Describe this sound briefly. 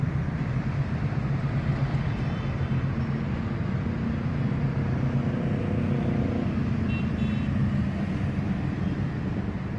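Steady din of motorcycles and minibuses on the road, mixed with the low rumble of a passenger train's carriages passing over the level crossing.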